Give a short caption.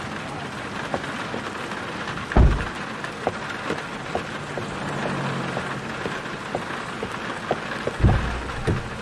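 Steady rain falling, broken by five sharp thuds spread through it.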